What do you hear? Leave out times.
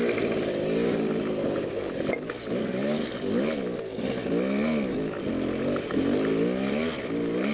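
Dirt bike engine revving up and down over and over.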